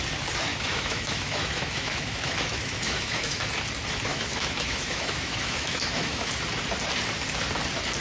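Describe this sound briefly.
Steady rain falling on garden foliage: an even hiss dotted with many small drop ticks.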